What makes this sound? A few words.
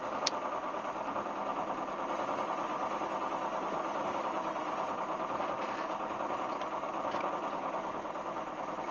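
boat engine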